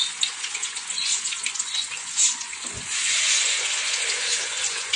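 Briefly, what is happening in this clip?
Battered chicken pieces deep-frying in a wok of hot oil: a steady sizzling hiss with many scattered crackles and pops.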